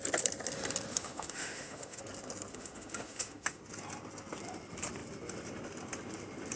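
Child's bicycle with small training wheels rolling over asphalt, with scattered light clicks and rattles.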